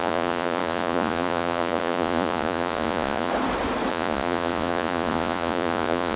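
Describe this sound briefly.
Steady rush of flowing water.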